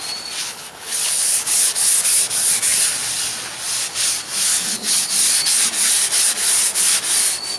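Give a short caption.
Paper towel rubbed briskly up and down a black walnut knife handle, oiling the wood.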